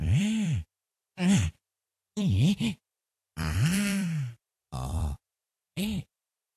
Small Smurf Noises
You roamed a forest and suddenly meet a little man who likes to make random noises. A classic, right?
little, pitch, rpg, small, smurf, voice